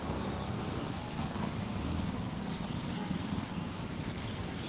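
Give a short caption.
Steady traffic noise from scooters and motorcycles running through floodwater on a waterlogged road.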